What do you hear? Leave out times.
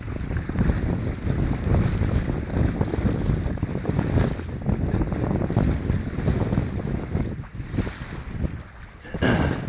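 Strong wind buffeting the microphone in gusts over the wash of the sea.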